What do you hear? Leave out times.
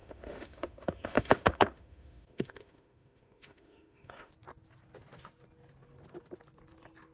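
Hands working dry cement powder in a metal pail and plastic basin.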